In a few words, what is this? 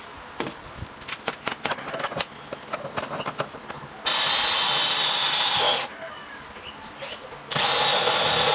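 power drill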